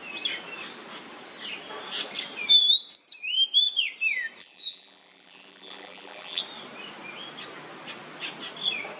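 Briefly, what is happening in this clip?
Oriental magpie-robin singing loud, ringing whistled phrases in the 'nyemplong' style.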